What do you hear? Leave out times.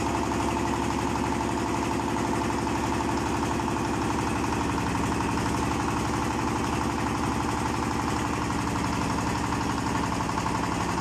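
Small screw-type mustard oil expeller running steadily, a continuous machine hum with several steady tones.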